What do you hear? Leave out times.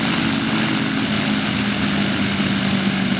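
Avro Lancaster bomber's four Merlin V12 engines running together on the ground, propellers turning.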